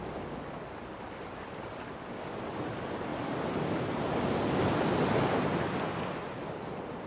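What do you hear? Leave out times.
Small waves breaking and washing up onto a beach.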